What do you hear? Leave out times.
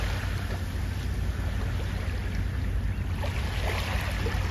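Shallow sea water splashing and trickling lightly around a wading dog.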